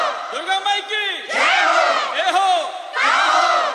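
Sampled crowd chanting or shouting in the intro of a DJ remix: layered voices calling out repeated phrases that rise and fall in pitch, a new swell about every one and a half to two seconds, with no beat or bass yet.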